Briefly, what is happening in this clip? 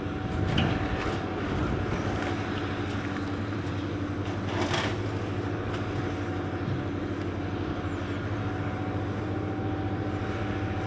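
Hydraulic excavator's engine running at a steady hum while it demolishes a brick building.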